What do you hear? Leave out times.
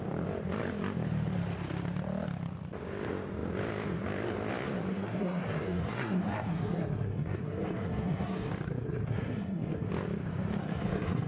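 Sport quad (ATV) racing engines revving hard as several quads accelerate past one after another, the engine pitch rising and falling as each one goes by.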